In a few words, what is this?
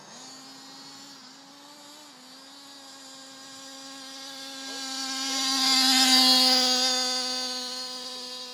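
nitro RC car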